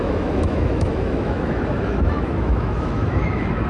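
Steady arcade din with two sharp knocks about half a second apart near the start and a couple of low thuds about halfway through, from basketballs striking the rims, backboards and floor of an arcade basketball shooting game.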